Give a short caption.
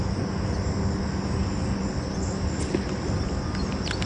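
Insects droning steadily at a high pitch over a low rumble.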